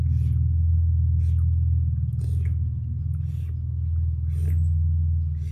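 Wet mouth clicks and smacks, roughly one a second, made to imitate a horse drinking water, over a steady low hum.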